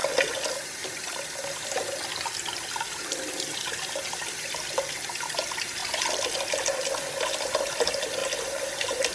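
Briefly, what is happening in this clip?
Kitchen tap turned on and running into a stainless-steel sink while hands are washed and rubbed under the stream: a steady splashing of water.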